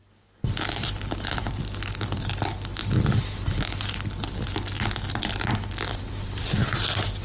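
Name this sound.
spatula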